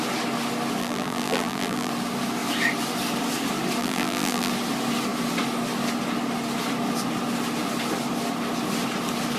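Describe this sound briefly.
Cavalier King Charles Spaniel puppies rustling through shredded-paper bedding, with a few brief, faint high squeaks from the puppies, over a steady low hum.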